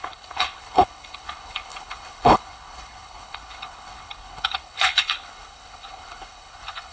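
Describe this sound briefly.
Scattered plastic clicks and taps from a Sharp AR-M700 copier fuser unit's plastic housing and wiring being handled and taken apart.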